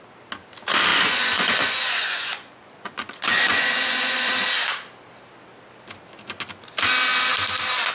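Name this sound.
electric screwdriver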